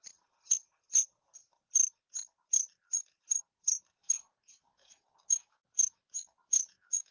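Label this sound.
squirrel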